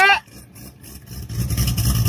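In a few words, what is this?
car engine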